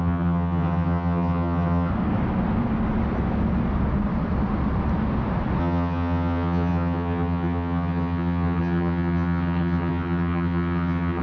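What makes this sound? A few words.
traffic noise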